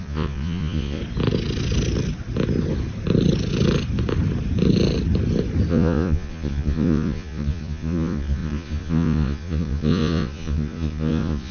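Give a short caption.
A domestic tabby cat purring close up while being stroked.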